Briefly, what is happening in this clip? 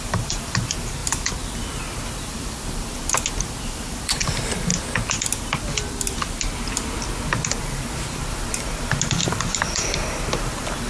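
Scattered, irregular clicks and taps of a computer keyboard and mouse, over a faint steady low hum.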